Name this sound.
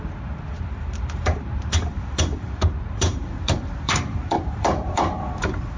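hammer strikes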